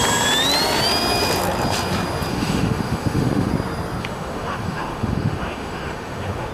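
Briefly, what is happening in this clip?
Electric motor and propeller of a Durafly T-28 V2 RC model plane throttling up for takeoff.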